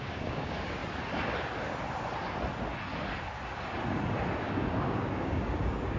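Jet airliner engines heard from the airport perimeter: a steady, broad rushing noise over a deep rumble that grows a little louder in the second half.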